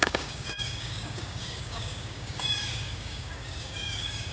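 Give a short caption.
A bird calling repeatedly in short, high, arched notes that come in quick runs, over a steady low rumble.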